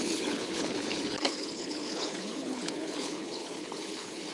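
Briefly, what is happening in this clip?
A 1991 Scott Montana bicycle being ridden: tyres rolling and the drivetrain running steadily, the chain squeaking, dry and dusty.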